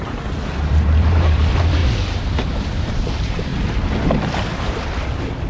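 Wind buffeting the microphone on a moving powerboat, over water splashing and a steady low rumble, with a louder stretch of low rumble from about a half to two seconds in.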